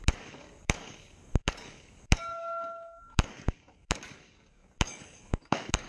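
A string of pistol shots from a Glock, about a dozen sharp cracks at an uneven pace, mixed with the clang of steel target plates being hit. One plate rings on briefly about two seconds in.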